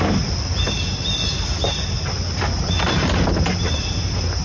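Light knocks and scrapes of a plywood camper extension box being shifted on a pickup's tailgate, the strongest a little after three seconds in. Insects chirp faintly in the background.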